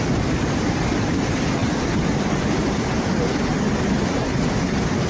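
Muddy floodwater surging in a fast torrent: a loud, steady, deep rushing of churning water.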